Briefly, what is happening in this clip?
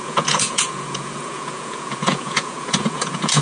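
Hard plastic clicks and knocks from a DX Desire Driver toy transformation belt being gripped and handled by hand. There are a few scattered clicks.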